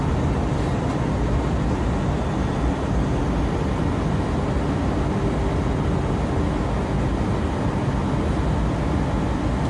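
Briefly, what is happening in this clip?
Steady airliner cabin noise on approach: an even, low rumble of engines and rushing air heard from a window seat inside the cabin.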